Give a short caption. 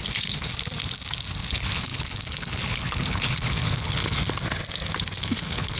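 Rapid, crackly scraping of a hand shredder cutting strips from a firm green mango, many quick strokes in a row.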